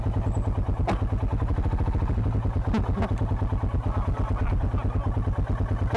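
Motorcycle engine running with a heavy, rapid low pulsing while riding over rough ground, loud and distorted, with a few short knocks.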